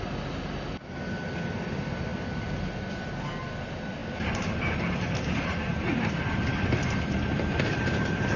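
Cabin noise of a moving city bus: steady engine and road rumble, a little louder from about four seconds in, with a thin steady high whine from about a second in.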